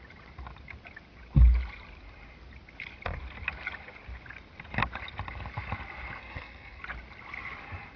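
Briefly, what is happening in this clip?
Kayak paddling: water splashing and dripping off the paddle blades.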